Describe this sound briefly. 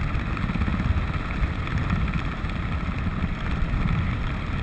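Rigid 29er mountain bike riding fast on a gravel road: rumble and rattle of the tyres over gravel, with wind on the microphone.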